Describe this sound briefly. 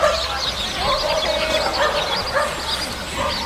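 Dogs barking and yipping off and on, many short calls overlapping.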